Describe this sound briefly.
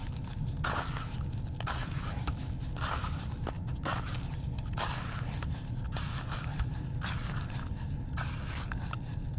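Hands kneading and squeezing a wet, gritty paste of crushed brick, charcoal and red dirt.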